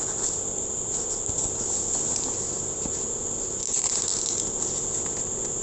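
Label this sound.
paper pages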